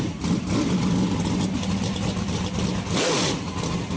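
Race car engine running loud and revving, with a brief surge of rushing noise about three seconds in.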